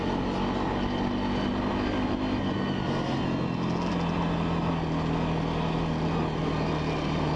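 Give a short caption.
Honda FourTrax ATV engine under way.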